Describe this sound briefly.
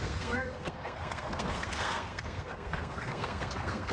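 Ice hockey game sounds in a rink: skates scraping the ice, sticks and puck clacking in frequent sharp clicks, and players calling out to each other.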